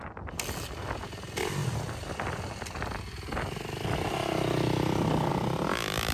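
Dirt bike engines running and revving. The loudest engine note is held high through the second half, then drops in pitch near the end.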